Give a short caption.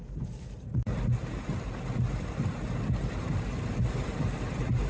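Storm wind and wind-driven rain with a steady low rumble underneath.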